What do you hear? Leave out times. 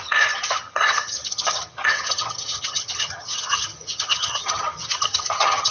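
A bare hand kneading and rubbing a soft paste of mashed chicken sausage against a round chopping board, in repeated soft squishing, scraping strokes.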